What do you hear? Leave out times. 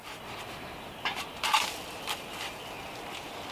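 Spatula and small frying pan knocking on a portable gas stove while an omelette is turned and the pan is shifted: a few sharp clatters.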